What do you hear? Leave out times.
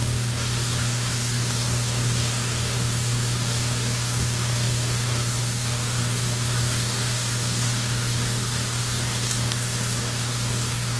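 Steak and sliced mushrooms sizzling gently in butter in a cast iron skillet, a steady soft frying hiss. Under it runs a constant low hum.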